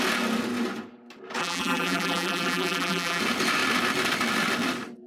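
Drill press driving a flat-ground driver bit hard against a steel washer: a loud, harsh grinding of steel on steel as it heats the metal for a friction weld, under the steady hum of the motor. It grinds in two spells, a short one and then a longer one after a brief let-up, and cuts off sharply about a second before the end.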